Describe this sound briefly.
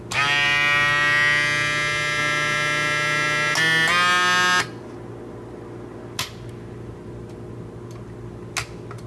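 Miniature air compressor of a scale-model air-ride suspension kit running in three spells.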